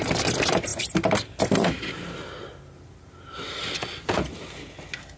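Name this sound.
hand tools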